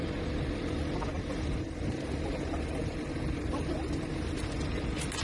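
Mobile cranes' diesel engines running with a steady low rumble. A brief sharper noise near the end.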